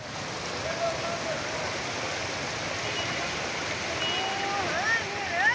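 Floodwater flowing fast along a street, a steady rushing noise. A person's voice rises over it near the end.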